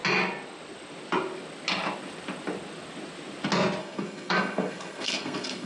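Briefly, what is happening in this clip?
Small bolts and washers clicking and clinking against a metal sump flange as they are set in place one by one around it: about a dozen sharp clicks at uneven intervals.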